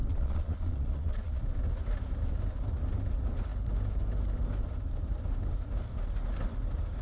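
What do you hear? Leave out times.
Mercedes-Benz Sprinter City 45 minibus driving.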